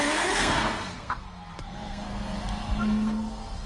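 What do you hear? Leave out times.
Car engines accelerating hard at speed, heard from inside a car, the engine note climbing and dropping with gear changes.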